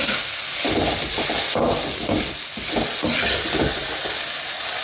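A spatula stirring and scraping shredded cabbage, carrot and beans around a metal kadai, in about six irregular strokes over a faint sizzle of the vegetables frying in a little oil.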